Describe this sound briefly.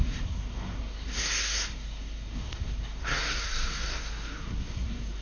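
Outdoor ambience with a low rumble, broken by two brief hissing sounds.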